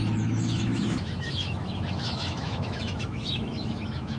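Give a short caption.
Small birds chirping busily and continuously.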